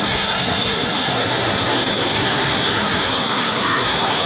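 Steady outdoor background hiss with a high steady tone, and a few faint short chirping squeaks in the second half.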